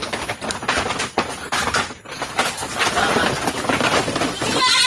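Goats' hooves scuffling and knocking on a slatted wooden floor as a goat is caught and handled, then near the end a goat bleats loudly, one call that rises and then falls.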